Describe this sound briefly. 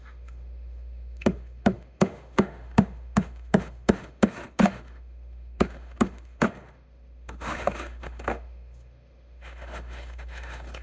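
Metal spoon chipping at hard frost inside a freezer.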